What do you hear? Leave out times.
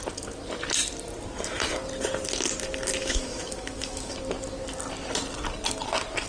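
A person biting and chewing pieces of coriander chicken masala, eaten by hand: irregular sharp mouth clicks and bites throughout. A faint steady hum runs underneath.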